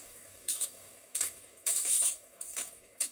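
A spatula scraping and knocking against the inside of a pressure cooker pot while stirring a thick onion-tomato masala with boiled eggs. There are about seven short, irregular strokes, with one longer scrape around the middle.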